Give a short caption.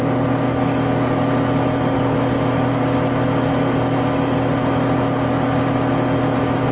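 GM TDH-5303 transit bus's two-stroke Detroit Diesel engine running steadily, its drone holding one pitch with no revving up or down.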